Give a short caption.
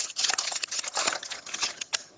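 Foil wrapper of a Panini Crown Royale hockey card pack being torn open and crinkled by hand: a run of sharp crackles.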